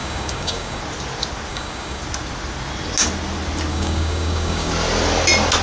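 Sparse light metallic clicks from a motorbike's rear brake arm and rod as a toddler's hands tug at them. One sharp click about three seconds in is the loudest, with two smaller clicks close together near the end.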